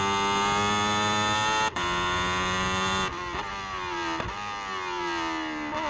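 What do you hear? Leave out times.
Onboard sound of a single-seater racing car's engine at high revs, pitch climbing and stepping back at each quick upshift.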